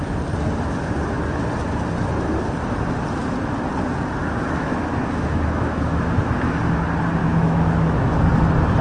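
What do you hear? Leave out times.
Steady traffic rumble.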